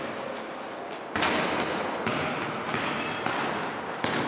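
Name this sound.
pull-up bar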